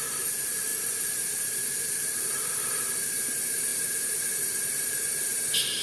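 Gaahleri Ace airbrush spraying cleaner through into a cleaning pot: a steady hiss of compressed air flushing the paint out during cleaning. The hiss shifts slightly near the end and then cuts off suddenly as the trigger is released.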